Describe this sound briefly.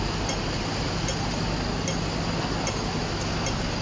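City street ambience: the steady hum of passing traffic.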